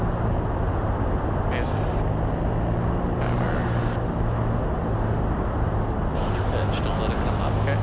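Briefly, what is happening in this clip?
Light single-engine propeller airplane's engine and propeller drone under heavy wind rush on a short final approach.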